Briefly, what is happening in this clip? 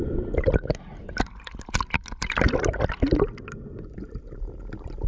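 Muffled water noise picked up by a submerged action-camera housing: rushing and gurgling water with frequent sharp clicks and knocks against the housing.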